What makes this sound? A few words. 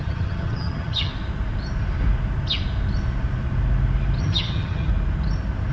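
bird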